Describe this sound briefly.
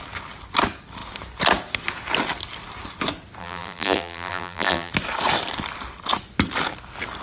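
Fluffy slime mixed with foam beads being pressed and squeezed by hand.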